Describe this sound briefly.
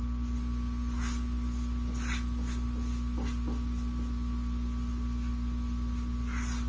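Steady electrical hum with a few faint soft scrapes.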